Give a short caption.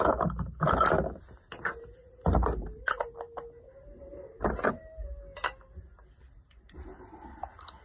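A young girl humming softly in held notes that step between a few pitches, while small objects knock and clatter as she handles them.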